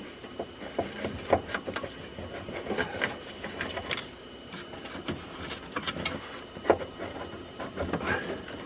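Hands working a wire harness in corrugated plastic loom and plastic trim behind a car's front bumper: irregular clicks, taps and rubbing of cable and plastic.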